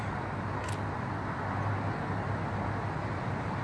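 Steady low outdoor background rumble with a constant low hum, and one faint short click about a second in from the small plastic bag of pH strips being handled.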